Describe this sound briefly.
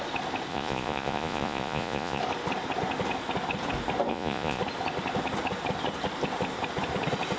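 Miniature steam engine running, with rapid regular exhaust beats over a steady hiss of steam.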